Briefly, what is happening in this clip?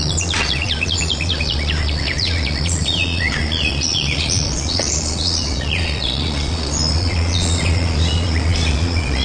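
Nature ambience: a steady, pulsing high insect trill with scattered short bird chirps over a low steady rumble.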